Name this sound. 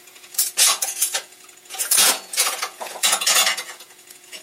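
metal clinks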